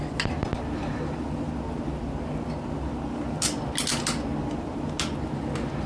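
Small sharp clicks of a folding multi-tool's hex key working a seat-post clamp bolt on a steel bicycle frame. Three quick clicks come just under half a second in, and a softer cluster of clicks follows around three and a half seconds in.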